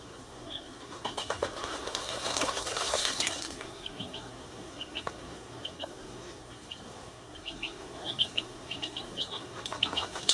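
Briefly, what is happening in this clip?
A young chick dust-bathing in a plastic tub of grain feed.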